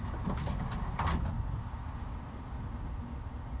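Pickup truck engine running with a steady low rumble as the truck reverses slowly under a fifth-wheel trailer, with a few light metal knocks as the trailer's pin box slides into the fifth-wheel hitch. The hitch jaws do not fully lock, because the pin box is set a little too high.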